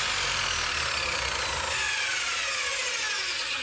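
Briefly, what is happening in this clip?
Craftsman 10-inch miter saw running as it scores shallow cuts into the back of a thin PVC strip, so the strip can later be bent.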